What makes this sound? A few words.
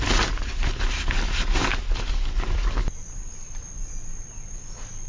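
water, insects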